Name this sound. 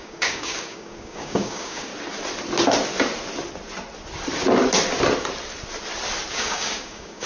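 plastic packaging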